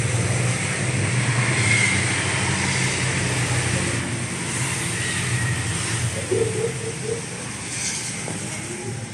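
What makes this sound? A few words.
engine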